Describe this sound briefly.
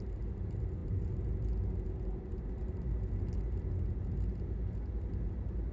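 Steady low rumble of a car driving at road speed, heard from inside the cabin: tyre and engine noise with a faint steady hum.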